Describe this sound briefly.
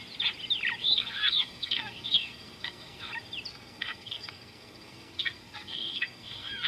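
A chorus of wild birds calling over the water.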